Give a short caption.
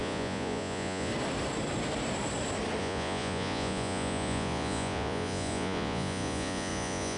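CSX freight train's autorack cars rolling past close by: a steady rumble and clatter of steel wheels on rail.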